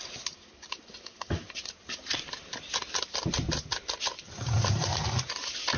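Metal spoon clicking and scraping against a plastic mixing bowl and a paper sachet as powder is stirred into cake batter: a run of quick light clicks and scrapes. A low background sound comes in around the middle.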